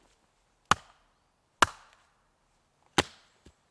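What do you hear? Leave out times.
Axe chopping firewood on a chopping block.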